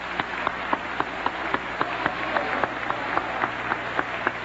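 Large auditorium audience applauding, with one nearby pair of hands clapping in a steady beat about four times a second over the general clapping, which grows slightly louder near the end.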